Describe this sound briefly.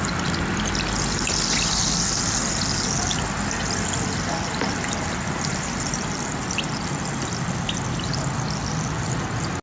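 Sparkling water poured into a glass and fizzing steadily, with a few sharp clinks of glass.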